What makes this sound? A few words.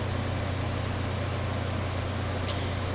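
room tone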